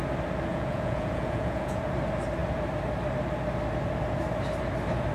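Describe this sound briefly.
Interior of a MAN shuttle bus cruising at steady speed through a tunnel: a constant drive and road rumble with one steady hum held throughout.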